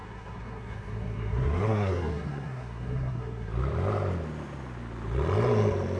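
McLaren 650S twin-turbo V8 with a race exhaust idling, with three short throttle blips that rise and fall in pitch: about two seconds in, about four seconds in, and a longer, louder one near the end.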